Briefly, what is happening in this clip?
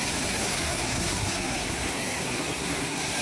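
Heavy surf stirred up by an approaching hurricane, breaking and washing ashore in a steady rush, with wind buffeting the microphone.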